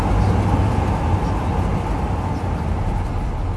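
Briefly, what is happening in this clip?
Steady road noise from inside a moving vehicle: low engine and tyre rumble at highway speed.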